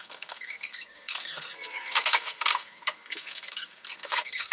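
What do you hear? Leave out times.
Workshop being tidied up: irregular clatter, knocks and scraping of tools, boards and other things being moved about, with the odd short squeak.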